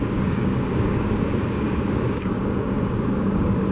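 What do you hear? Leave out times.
Steady traffic and road noise heard from inside a moving car, with a low engine hum.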